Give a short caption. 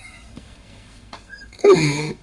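A man laughing hard with his hands over his mouth.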